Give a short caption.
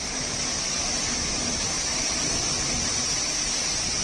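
Cyclone wind and driving rain rushing over the microphone, a loud, steady rush with a strong high hiss.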